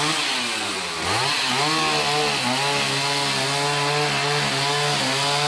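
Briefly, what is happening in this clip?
Two-stroke chainsaw revving up and down.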